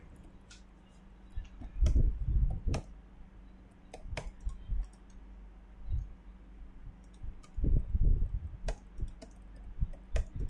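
Computer mouse clicks and keyboard key presses at an irregular pace, with two clusters of louder, dull knocks about two seconds in and again around eight seconds in.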